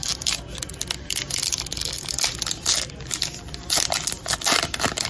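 A baseball card pack's wrapper being torn open and crinkled by hand as the cards are pulled out: a run of sharp crackles, loudest about three and a half to four and a half seconds in.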